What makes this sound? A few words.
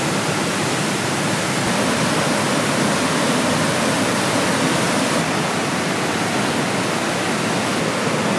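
waterfall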